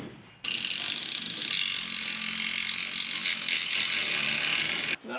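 Cordless angle grinder grinding steel on a truck frame, taking metal out of the frame opening so the C-notch piece fits: a steady high grinding hiss over a low motor hum. It starts abruptly just over half a second in and cuts off abruptly about five seconds in.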